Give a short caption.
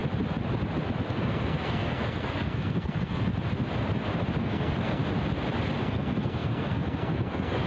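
Strong wind buffeting the microphone as a steady low rumble, with waves washing and breaking against seawall rocks.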